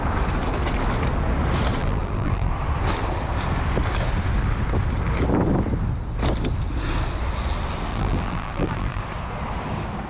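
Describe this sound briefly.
Mountain bike ridden fast down a rough dirt trail, with rushing wind on the microphone, tyres on loose dirt, and frequent knocks and rattles from the bike over bumps and jump landings.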